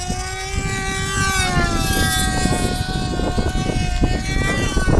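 High-pitched whine of pylon-racing model airplanes' small two-stroke engines, several at once, their pitches sliding down and crossing as the planes pass. Wind rumbles on the microphone, heavier from about two seconds in.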